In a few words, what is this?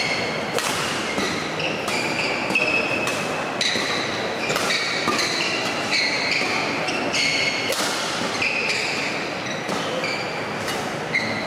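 badminton rally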